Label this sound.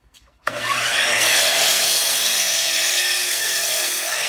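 miter saw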